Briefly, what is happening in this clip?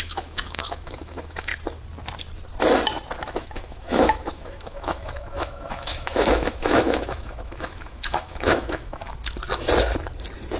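A person eating noodle soup close to the microphone: chewing with irregular wet smacks and mouth clicks, and now and then a louder slurp or smack.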